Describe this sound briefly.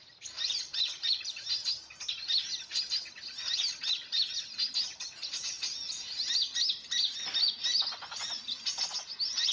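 Dense, continuous high-pitched chirping of many small birds, one call overlapping the next.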